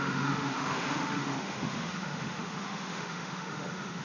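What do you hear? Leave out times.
Evinrude outboard motor running steadily as the boat moves, with a steady hum over the wash of water and wind.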